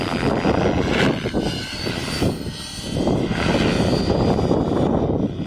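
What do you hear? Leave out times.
A 550-size radio-controlled helicopter in aerobatic flight: rotor blade noise with a thin motor and gear whine. It swells and fades several times as the helicopter manoeuvres.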